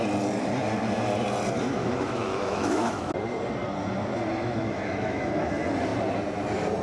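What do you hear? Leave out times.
Several sidecar motocross outfits' engines revving hard on the track, their pitch rising and falling as they accelerate and back off.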